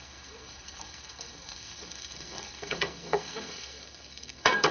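Seafood pajeon sizzling in oil in a nonstick frying pan on a gas burner, a steady hiss. Brief clatters about two and a half seconds in, and a loud knock near the end as the pan is handled while the pancake is slid onto a plate.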